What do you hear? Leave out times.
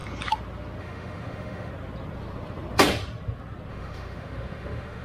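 Motorcycle engine running steadily at idle.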